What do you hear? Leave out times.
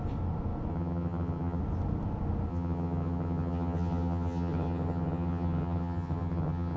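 MAN NG 313 articulated bus's diesel engine running steadily: a deep, even drone with a few faint steady whining tones above it.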